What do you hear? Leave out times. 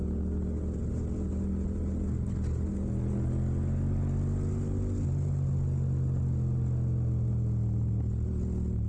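Yamaha MT-07 parallel-twin engine with a Yoshimura exhaust, heard from the rider's seat while riding.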